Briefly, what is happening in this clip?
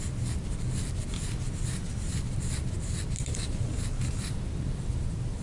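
Fingertips scratching and rubbing through hair on the scalp during a massage.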